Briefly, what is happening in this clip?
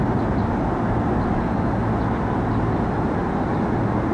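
KRL commuter electric train standing at the platform, its onboard equipment giving a steady hum under an even rushing noise.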